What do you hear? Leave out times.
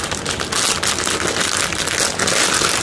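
Clear plastic packaging crinkling as it is pulled open and handled, with the small bags of diamond-painting drills inside shifting against it: a dense run of crackles.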